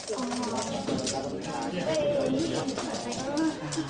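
A 3x3x3 speedcube clicking and clattering as it is turned rapidly during a timed solve, with voices in the room behind it.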